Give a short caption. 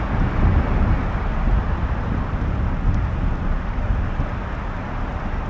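Steady wind rush on the microphone of a moving bicycle, with road traffic going by alongside.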